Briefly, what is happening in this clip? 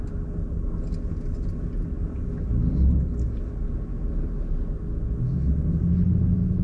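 Low steady rumble heard from inside a car waiting at a red light.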